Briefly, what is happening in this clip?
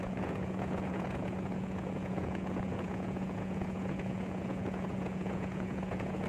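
Gyrocopter in flight: its engine and propeller running at a steady, unchanging drone, mixed with air rushing past the open cockpit.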